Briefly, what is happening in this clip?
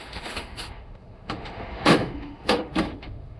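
A plastic Ziploc freezer bag crinkling and rustling in irregular bursts while pieces of smoked salmon are lifted off a wire smoker grate and dropped in, with light clicks and rattles from the grate.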